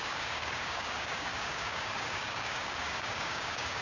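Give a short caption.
Soft rain falling steadily on a pond's surface and the foliage around it: an even hiss of countless drops, with no change or break.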